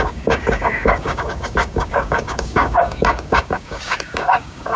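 Marker pen writing on small paper stickers: a faint, irregular run of short scratchy strokes.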